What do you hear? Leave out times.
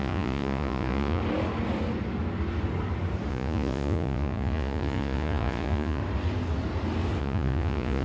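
Several hobby stock race cars running laps on a dirt oval. The engine noise is loud and continuous, and it swells and falls in pitch several times as cars pass close by.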